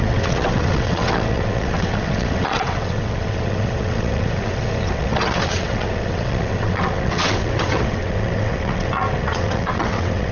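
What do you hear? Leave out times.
New Holland compact excavator's diesel engine running steadily, with frequent short sharp knocks and clatter as the machine works.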